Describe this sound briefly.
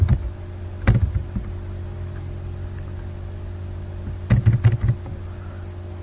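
Scattered computer keyboard key presses, a few at a time with pauses between.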